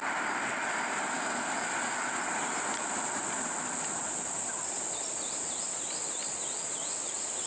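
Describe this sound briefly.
Steady high-pitched drone of insects.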